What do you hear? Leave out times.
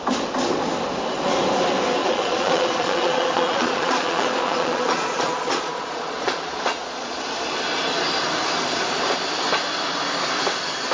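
A diesel-hauled passenger train passing close by.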